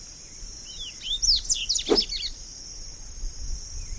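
Double-collared seedeater (coleirinho) singing one short phrase of quick, steeply rising and falling whistled notes about a second in, over a steady high insect hiss and a low rumble.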